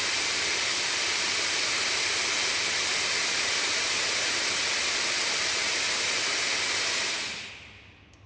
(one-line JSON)
{"title": "heinerscheid, cornelyshaff, brewery - heinerscheid, cornelyshaff, gas outlet", "date": "2011-09-12 18:04:00", "description": "Almost finally we can listen to the sound of gas that develops with the alcoholic fermentation and that is needed to be released from the fermentation tanks regularly through a special outlet.\nHeinerscheid, Cornelyshaff, Gasaustritt\nFast am Ende können wir das Geräusch des Gases hören, das mit der alkoholischen Fermentation entsteht und regelmäßig aus dem Fermentationstank durch einen speziellen Gasaustritt herausgelassen wird.\nHeinerscheid, Cornelyshaff, valve d'échappement des gaz\nEt enfin, nous pouvons entendre le bruit du gaz qui se forme lors de la fermentation alcoolique et qui a besoin d’être régulièrement expulsé des cuves de fermentation par une valve spéciale.", "latitude": "50.10", "longitude": "6.09", "altitude": "525", "timezone": "Europe/Luxembourg"}